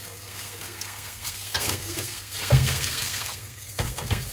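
Kitchen tap running into a stainless steel sink while raw chicken pieces are rinsed by hand under the stream. Splashes and knocks in the sink come a little under two seconds in, again a little under three seconds in (the loudest, a thump), and about four seconds in.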